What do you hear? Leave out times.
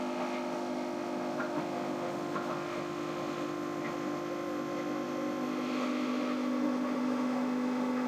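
Aquarium pump humming steadily, with a faint crackle of water and small ticks over it.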